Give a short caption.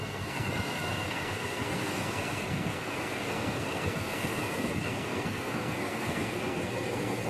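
JR West 221 series electric train running past close by, its wheels rattling on the rails with a steady high tone over the noise.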